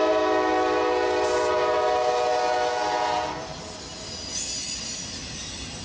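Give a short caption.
Horn of a CSX EMD SD70MAC locomotive leading a freight train.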